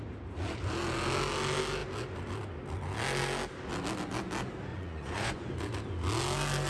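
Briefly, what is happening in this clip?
Monster truck supercharged V8 engines running loud and revving up and down, with sharp bangs and knocks scattered through.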